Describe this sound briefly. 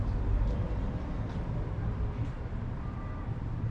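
Street traffic: a steady low engine hum from road vehicles runs under the scene.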